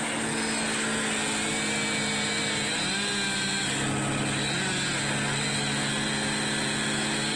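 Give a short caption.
Gas chainsaw running near full throttle as it cuts through a pine trunk, its pitch wavering as the chain bites into the wood.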